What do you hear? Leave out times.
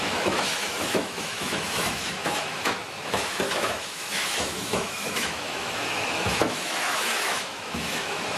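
Henry cylinder vacuum cleaner running with a steady hiss of suction, broken by many short knocks and dips as the floor tool is pushed back and forth over a rug.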